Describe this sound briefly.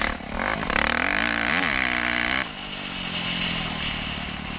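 Dirt bike engine running as the bike rides over rough ground.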